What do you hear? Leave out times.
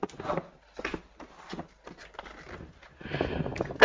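Scattered light clicks and knocks of plastic as the white plastic panels and corner posts of a stackable locker-box cabinet are handled and fitted together.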